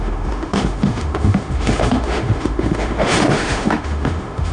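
Cardboard retail box being opened and handled: a series of light knocks and scrapes of cardboard, with a brief rustle about three and a half seconds in and a sharper knock near the end.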